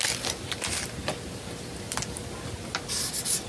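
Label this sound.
plastic packaging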